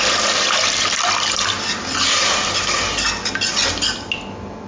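Water poured into a steel pressure cooker onto hot spice paste fried in coconut oil, with a second pour about two seconds in. Then a steel spoon stirs the liquid and clinks against the side of the pot.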